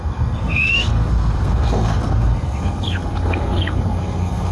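Young ducks peeping: short, high, falling peeps scattered throughout. Right at the start there is a loud, short rising squeal, and about a second later a single higher squeak.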